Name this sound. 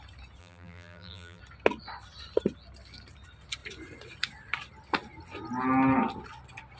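cow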